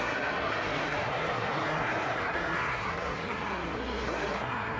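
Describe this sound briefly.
Articulated Scania lorries passing close by on a motorway, one after another. Their tyres and diesel engines make a steady, loud rush, with other motorway traffic behind.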